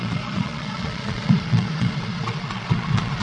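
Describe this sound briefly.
Small ride-on miniature train running along its track: a steady low engine drone, with scattered clicks and knocks.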